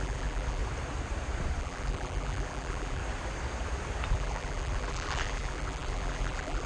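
Stream water running over stones, a steady rushing, with a low wind rumble on the microphone.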